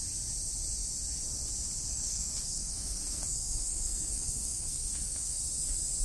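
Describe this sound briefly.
Steady, high-pitched drone of a cicada chorus, with a low rumble of wind on the microphone.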